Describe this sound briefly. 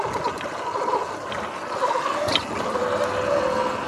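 Electric dirt bike riding along a trail: a steady motor whine that rises and falls in pitch with speed, over tyre noise.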